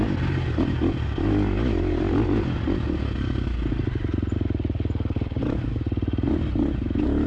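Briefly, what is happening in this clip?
2023 Husqvarna 350 FX's single-cylinder four-stroke engine running under load as the dirt bike is ridden over a rough trail, its revs rising and falling with the throttle.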